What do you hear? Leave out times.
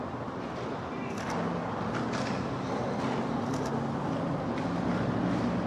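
Steady background traffic noise.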